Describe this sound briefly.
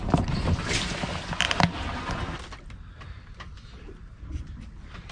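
Knocks, clicks and rubbing from an action camera being handled and refitted to its mount.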